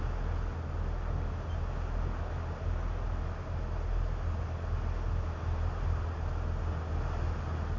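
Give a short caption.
Engines of a 58-foot sportfishing boat running steadily underway, a constant low drone under the rush of the churning wake and wind.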